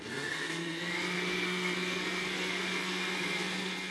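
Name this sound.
blender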